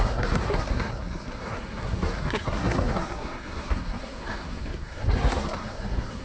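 Mountain bike rolling down a dirt trail: a steady low rumble of tyres on the ground, with frequent clicks, rattles and knocks from the bike over rough ground, the sharpest just after the middle.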